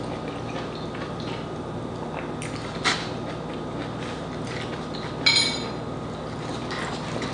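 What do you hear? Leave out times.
Close-miked wet mouth sounds of eating juicy orange slices, soft sucking and chewing, with small crackles and a few sharper clicks.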